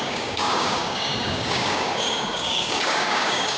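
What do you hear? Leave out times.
Squash rally: the ball struck by rackets and hitting the walls in several sharp knocks, with short high squeaks of court shoes on the wooden floor between them.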